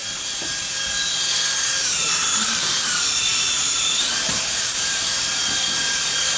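Toy flying ball drone's small propeller motors whirring in a steady high whine that dips and recovers in pitch a few times as the throttle changes, with a brief knock about four seconds in.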